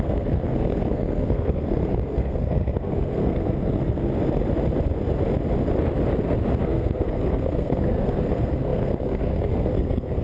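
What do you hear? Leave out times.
1984 BMW R100RS's air-cooled flat-twin engine running steadily at highway cruising speed, mixed with wind rushing over the microphone.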